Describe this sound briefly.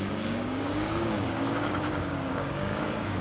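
BMW M2 Competition's twin-turbo straight-six, fitted with TTE740 turbochargers and an Akrapovic exhaust with downpipes, revved hard while standing. There are about five quick revs, each rising and falling, with crackles and pops as the revs drop. After a short lull a loud, steadier engine note takes over, rising and falling more slowly.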